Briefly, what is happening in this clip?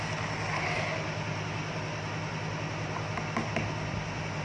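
Paydirt being worked in a gold pan.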